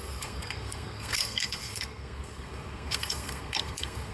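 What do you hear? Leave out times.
Scattered light metallic clicks and clinks of a hand tool against the rocker arms and lifters of a Chrysler 4.7 L V8's open valve train, over a steady low hum.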